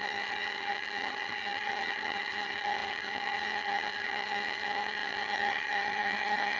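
Oberhof Breth C-34 planetary stand mixer running on its second speed, the motor whining steadily at a constant pitch while the dough hook kneads dough.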